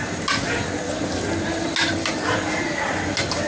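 A metal spoon clinking against a bowl while it stirs and scoops pieces of raw meat: four sharp clinks, the loudest about two seconds in.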